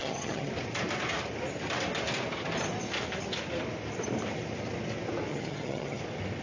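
Crowd chatter with a few sharp knocks and clatters, near the start and again about one and a half and two and a half seconds in, as an elephant climbs up onto a truck's loading bed.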